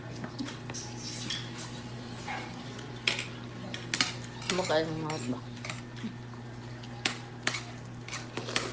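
Spoons and a fork clinking and tapping against glass and ceramic bowls during a meal of soup, in scattered sharp taps that grow more frequent in the second half.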